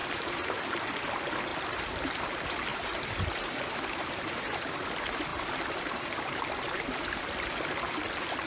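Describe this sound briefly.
Mountain stream running over rocks.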